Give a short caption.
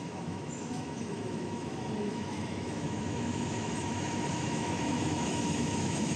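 ЭП2К (EP2K) passenger electric locomotive heard at close range.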